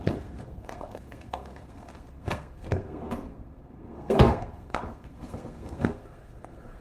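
Scattered soft thuds and taps of a person moving about a quiet room, the loudest about four and a half seconds in.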